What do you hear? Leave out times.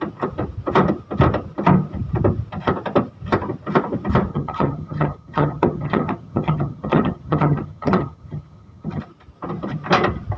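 Hand work on the front of a Toyota 2L diesel engine during timing belt removal.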